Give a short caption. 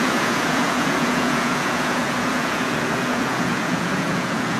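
Montreal Metro MPM-10 Azur rubber-tyred train running past along the platform: a loud, steady rush of tyre and running-gear noise.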